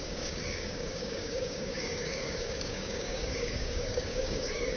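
Steady outdoor noise of a flooded street, with faint short chirps about once a second.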